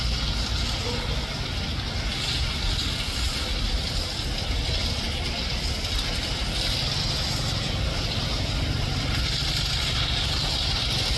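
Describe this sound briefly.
Railway ballast regulator's diesel engine running as the machine approaches, getting steadily louder.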